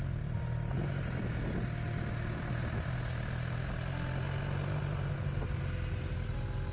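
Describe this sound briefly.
Motorcycle engine running at low road speed, heard from the rider's seat.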